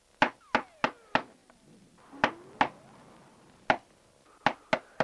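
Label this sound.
knocking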